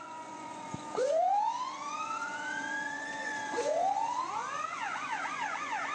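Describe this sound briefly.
Fire truck siren sounding in the parade.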